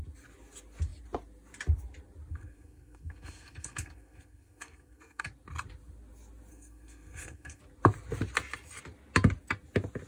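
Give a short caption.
Irregular clicks and knocks of the opened plastic housing and internal parts of a Makita 4329 jigsaw being handled.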